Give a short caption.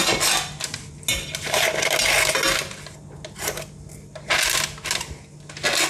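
Baking paper crinkling and rustling as it is trimmed with kitchen shears and pressed into a stainless steel pan, in irregular bursts with light clinks of metal.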